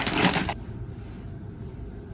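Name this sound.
faucet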